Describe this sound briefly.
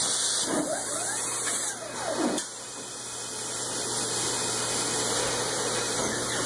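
Sheet-handling conveyor machinery running, with a steady mechanical noise and its drive whining up and down in pitch several times, plus some light ticks.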